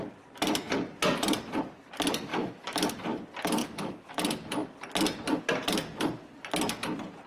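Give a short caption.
Ratchet wrench clicking in quick, repeated strokes as it tightens the upper control arm bolts, which are being torqued to about 130 foot-pounds.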